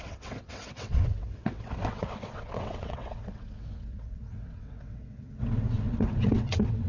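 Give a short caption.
Handling noise from a hornet protective suit: its fabric rustles as it is picked over.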